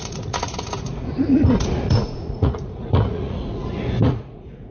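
About five hammer blows on metal parts of a hydraulic breaker, spaced about half a second apart, with the last and loudest about four seconds in.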